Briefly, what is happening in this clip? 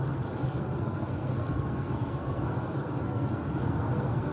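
Steady low hum of a car driving along a paved road, heard from inside the cabin: engine and tyre noise.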